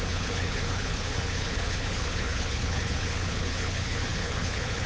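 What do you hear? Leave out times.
A car engine idling steadily with a low, even rumble.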